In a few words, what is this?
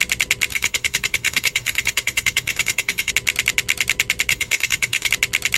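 LEGO bricks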